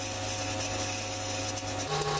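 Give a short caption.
Sieg C3 mini lathe running and turning down a brass bar, its motor hum steady and a hiss from the cut.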